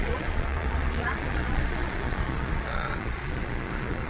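Steady low rumble of a car's engine and tyres heard from inside the cabin while driving on a city road.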